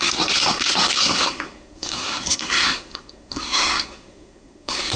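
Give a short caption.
Freshly activated homemade slime being stirred in a plastic tub.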